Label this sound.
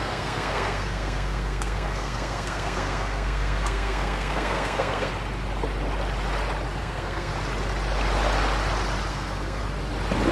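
sea waves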